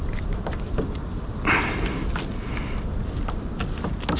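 Handling noise while a small bass is landed: scattered clicks and knocks over a low wind rumble on the microphone, with a brief hiss about one and a half seconds in.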